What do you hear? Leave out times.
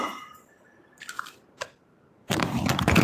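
Kitchen handling sounds.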